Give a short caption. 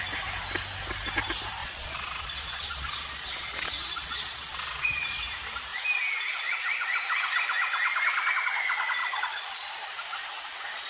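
Nature ambience: a steady, high-pitched insect chorus with an even pulse.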